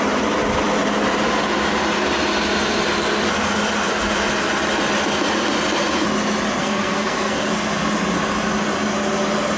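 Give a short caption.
VANiGO robot vacuum running.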